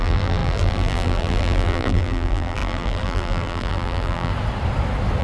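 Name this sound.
car door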